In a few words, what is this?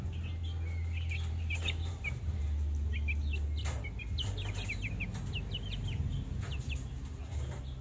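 chicken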